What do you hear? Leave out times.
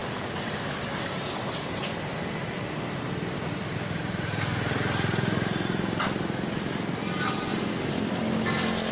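Motorbike and scooter traffic passing on a city street.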